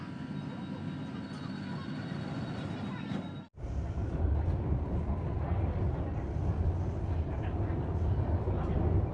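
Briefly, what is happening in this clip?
Inside a Singapore MRT North East Line train car.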